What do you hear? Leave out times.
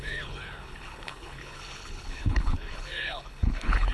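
Seawater splashing and gurgling around a camera dipped over the side of a boat, with many sharp knocks and splashes and stretches of muffled underwater rushing.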